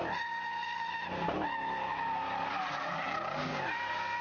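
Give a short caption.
Car doing a burnout: the tyres screech steadily while the engine revs up and down several times.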